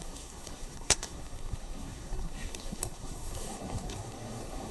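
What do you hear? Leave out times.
Wind rumbling on the microphone while a wood bonfire crackles, with a few sharp pops.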